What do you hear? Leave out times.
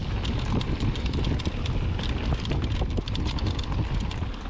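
Mountain bike riding fast down a dirt singletrack: wind buffeting the microphone over the tyres rolling on packed dirt and gravel, with the bike rattling and clicking over small bumps.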